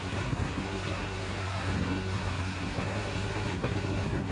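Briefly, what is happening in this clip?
Deutz-Fahr Agrotron TTV 620 tractor engine running steadily while pulling a disc tillage implement through the soil. It grows gradually louder as the tractor comes close.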